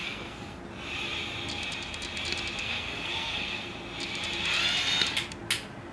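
Electric facial cleansing brush running against the skin, a steady whirring buzz that drops out briefly about a second in. Near the end it gets louder and rises, with a few sharp clicks from handling.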